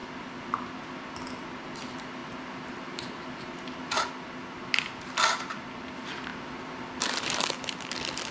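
Small clicks and taps of tools and parts being handled on a drone frame, then a clear plastic parts bag crinkling near the end, over a steady low hum.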